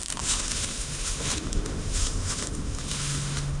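Light crinkling and rustling handling noise with scattered small clicks, and a faint low hum in the middle.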